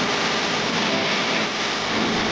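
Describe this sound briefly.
Steady hiss of cabin and road noise inside a car, slowly fading.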